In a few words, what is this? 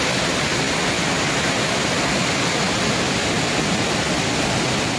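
waterfall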